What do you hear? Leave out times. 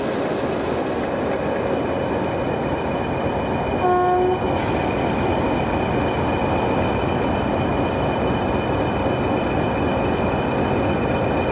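Class 20 diesel locomotive D8059's English Electric 8SVT engine idling steadily at close range.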